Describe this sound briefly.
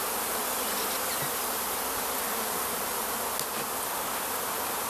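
Honeybees from a strong, opened hive buzzing steadily as frames covered in bees are lifted out for inspection.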